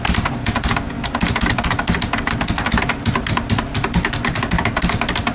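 Rapid, uneven clicking of keyboard typing, starting and stopping abruptly.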